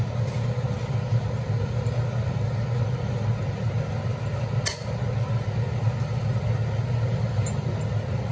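A wooden spatula stirs chopped sorrel leaves in a pressure cooker pot over a steady low hum, with one sharp clink against the pot about four and a half seconds in and a few faint ticks near the end.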